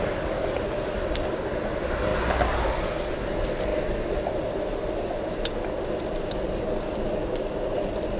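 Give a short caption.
Wind buffeting the microphone of a handlebar-mounted camera while riding a bicycle, over a steady hum with scattered clicks and rattles from the bike.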